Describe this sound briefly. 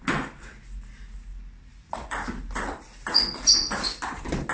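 Table tennis rally: the ball clicks off the bats and the table in quick succession.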